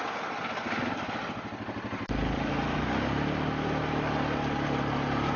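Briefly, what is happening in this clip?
Four-wheeler (ATV) engine running as it drives along, its note holding steady most of the time.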